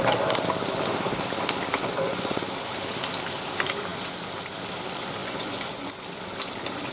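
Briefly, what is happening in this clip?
Spinach pakoras (gram-flour batter fritters) deep-frying in hot oil, with a steady sizzle. Short clicks and scrapes come from a metal slotted spoon against the pan as the fritters are turned and lifted out.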